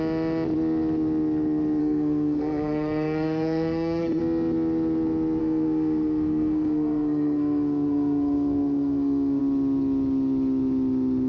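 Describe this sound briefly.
Sport motorcycle engine and exhaust held at high revs while riding, the pitch drifting slowly down and back up with a few quick jumps in pitch along the way.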